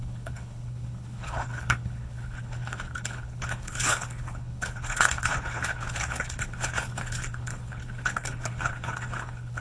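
A foil trading-card pack being torn open and handled: the wrapper crinkles, and the hard plastic slab of a graded card inside clicks and clatters in a run of irregular small clicks.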